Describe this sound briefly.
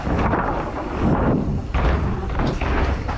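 Mountain bike ridden fast down an urban course: wind rumbling on the camera microphone, with thuds and knocks from the tyres and suspension hitting the ground.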